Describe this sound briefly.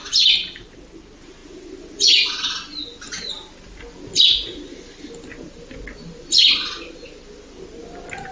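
A bird chirping in the background.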